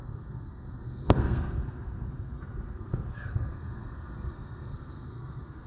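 A single aerial firework shell bursting about a second in: one sharp bang with a rumbling echo trailing after it. A steady high-pitched drone continues in the background.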